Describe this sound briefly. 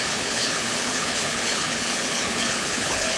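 Steam hissing from the BR Standard Class 4 4-6-0 steam locomotive 75069 as it approaches, growing steadily louder.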